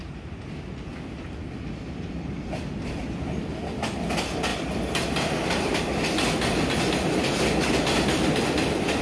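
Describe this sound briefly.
R62 subway train on an elevated line approaching and pulling into the station.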